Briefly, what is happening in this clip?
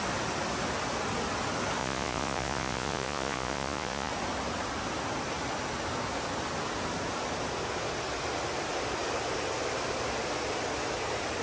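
Steady, even rushing noise of fast-flowing water.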